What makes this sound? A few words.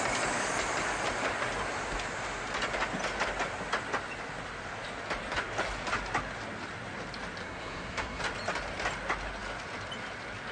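steam train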